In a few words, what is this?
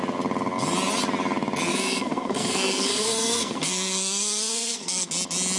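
RC car engine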